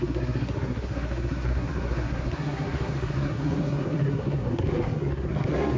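A KTM Duke 390's single-cylinder engine idling with an even, fast pulse, revved up briefly about four and a half to five and a half seconds in and then settling back to idle.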